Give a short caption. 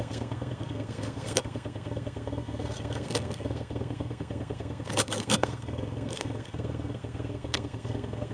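Bored and stroked Suzuki G10 1-litre three-cylinder with a high-lift cam, held at high revs of about 5,000 rpm and heard at the tailpipe.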